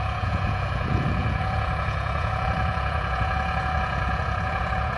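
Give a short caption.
Deutz-Fahr tractor's diesel engine running steadily under load while pulling a tine cultivator through dry field soil, a constant engine hum with a high steady whine.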